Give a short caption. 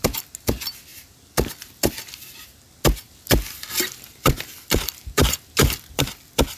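Metal digging blade striking hard, dry soil over and over while digging out a wild yam tuber.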